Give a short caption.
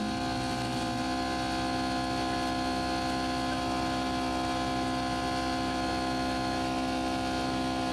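Boeing 757-200's Pratt & Whitney PW2000 turbofan at takeoff thrust, heard from inside the cabin beside the wing: a loud, steady drone with several held whining tones over a constant rumble, through the takeoff roll, liftoff and climb-out.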